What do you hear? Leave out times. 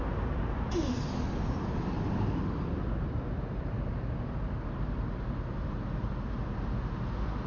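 Heavy trucks driving past on a road.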